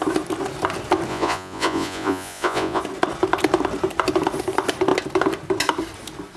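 Wooden spoon stirring and beating a thick choux pastry panade in a large steel stockpot, with rapid irregular knocks and scrapes against the pot as the dough is dried over the heat. A steady low hum runs underneath.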